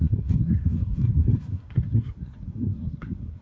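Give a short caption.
Field Marshall tractor's single-cylinder two-stroke diesel engine running at a slow idle, an uneven low thumping.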